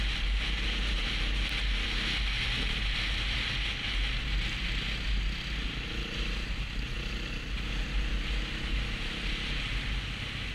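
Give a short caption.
Dirt bike engine running under load as the bike rides along a muddy trail.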